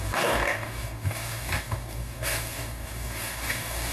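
Plastic-wrapped meat package crinkling sharply as it is set down on a pile of groceries about half a second in, followed by a few faint rustles and light knocks of handling.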